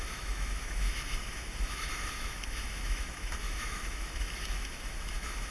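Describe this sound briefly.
Wind buffeting a mountain biker's camera microphone with a steady low rumble, over the noise of a mountain bike rolling along a gravel forest trail.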